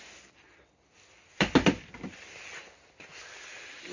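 Brief handling noise from the cardboard packaging and parts: a quick cluster of knocks and rustles about one and a half seconds in, with a smaller one just after, against quiet room tone.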